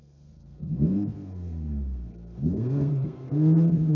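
Muffler-deleted 2019 Kia Optima LX non-turbo four-cylinder engine, heard from inside the cabin, idling and then revved three times, the pitch climbing and falling back with each rev. The exhaust is a little louder than a normal car's because the muffler has been removed.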